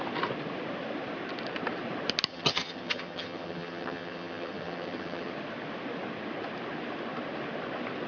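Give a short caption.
Scattered sharp clicks and knocks of wooden sticks being split and handled over a steady background hiss.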